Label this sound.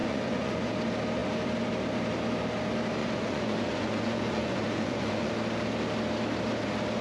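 tractor engine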